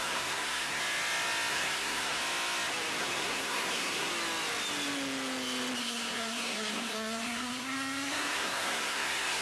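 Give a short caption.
Onboard sound of a World Series by Renault single-seater's racing engine at speed, its pitch climbing and stepping through gear changes.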